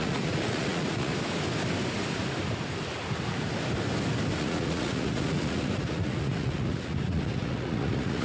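Steady rushing of ocean waves, swelling in at the start and fading out near the end.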